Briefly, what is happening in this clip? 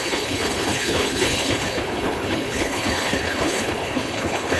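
Loaded coal cars of a long freight train rolling past: steel wheels running on the rail with a steady squeal and some clicks over rail joints.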